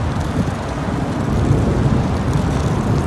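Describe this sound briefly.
Strong gusty storm wind buffeting the microphone.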